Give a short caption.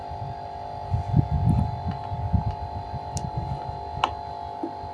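Handling noise as wires are pushed into a power socket: irregular low bumps and a few small clicks.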